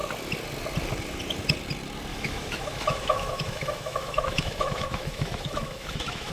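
Riding noise from a road bike on the move: a steady low rumble of wind and road with many small knocks and rattles. A faint steady tone runs from about two and a half to five and a half seconds in.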